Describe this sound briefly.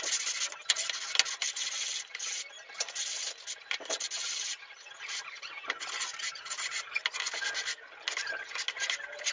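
Plywood rubbed back and forth by hand on a sheet of sandpaper laid flat on a table: repeated scratchy sanding strokes at an uneven pace.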